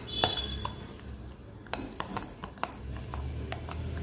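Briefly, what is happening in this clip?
A steel spoon stirring thick semolina-and-curd batter in a glass bowl, with frequent light, irregular clinks of the spoon against the glass.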